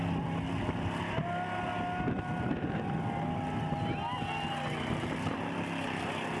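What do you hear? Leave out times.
Pre-1992 Mercury Grand Marquis's V8 engine held at high revs through a burnout, its rear tyres spinning on the pavement.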